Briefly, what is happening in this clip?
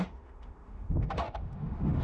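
Irregular clicks and knocks.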